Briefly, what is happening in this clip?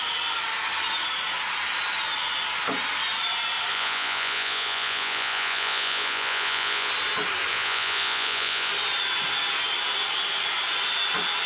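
A woodworking machine running steadily.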